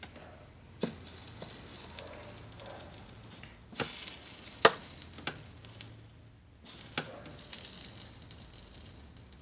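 Soldering iron tip sizzling on solder and flux paste as it melts the solder, in three short spells, with a few sharp clicks of the tip against the metal.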